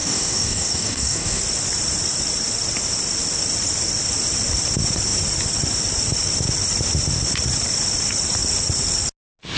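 A chorus of insects trilling steadily and high-pitched, with a few faint low taps and knocks in the second half.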